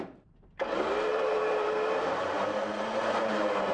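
A short knock, then, starting suddenly about half a second in, a motor running steadily under load with a droning whine while hauling a line hitched to the truck.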